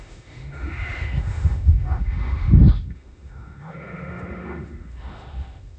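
Sheep bleating, about four quavering calls with pauses between them. A low rumble rises in the middle and peaks about two and a half seconds in.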